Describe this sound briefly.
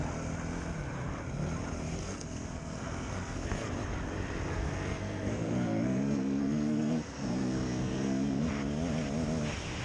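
Yamaha dirt bike engine running hard under the rider.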